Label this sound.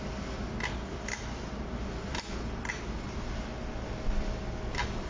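clicks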